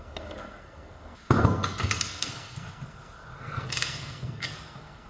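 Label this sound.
gear puller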